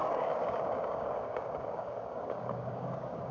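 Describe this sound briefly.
Skateboard wheels rolling over rough, textured asphalt: a steady rolling rush with a few faint ticks.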